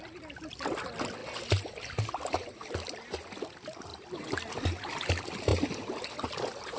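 A dog swimming in a backyard pool: water splashing and sloshing as it paddles, with soft low thumps about twice a second.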